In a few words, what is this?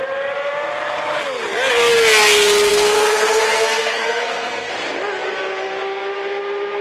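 race car engine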